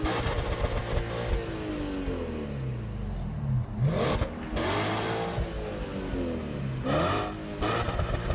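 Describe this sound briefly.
Volkswagen Phaeton's 4.2-litre V8 free-revved hard again and again, each rev climbing fast to the top and falling back, with loud harsh blasts at the peaks as it hits the rev limiter.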